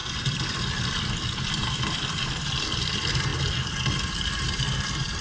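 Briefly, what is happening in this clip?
Stale red gasoline running steadily out of an AE86 Corolla's fuel tank and splashing, an even liquid pour with no breaks.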